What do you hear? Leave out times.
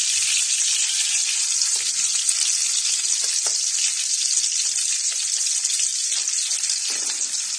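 Food sizzling steadily in hot oil in a steel wok, stirred with a metal spatula.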